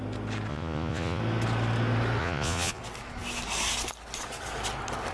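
A steady low engine hum that grows louder, then ends abruptly about two and a half seconds in, followed by rubbing and a few knocks of the camera being handled.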